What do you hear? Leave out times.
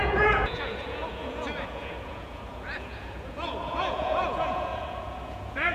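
Footballers shouting and calling to each other on the pitch, in short bursts, with no crowd, and the sharp thuds of the ball being kicked now and then.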